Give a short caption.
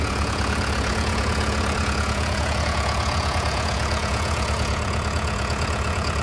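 Deutz diesel engine of a pushback tractor's built-in ground power unit running at a steady, unchanging speed, driving its generator, with a constant low hum.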